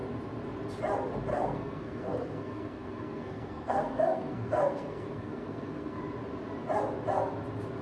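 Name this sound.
dog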